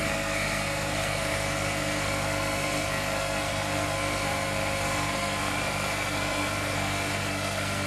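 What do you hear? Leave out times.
Craftsman 6-gallon pancake air compressor with an oil-free pump switched on: the motor starts abruptly and runs steadily, pumping up the tank.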